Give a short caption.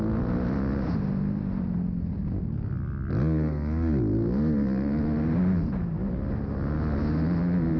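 Motocross dirt bike engine revving up and dropping off again and again as the rider accelerates, shifts and backs off around the track, heard from the rider's own point of view.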